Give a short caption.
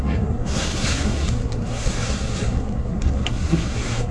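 A large diesel truck engine idling steadily, heard from inside the cab.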